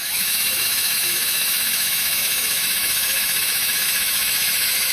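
Cordless drill running steadily at full speed, boring a screw hole through a car door armrest into something solid underneath.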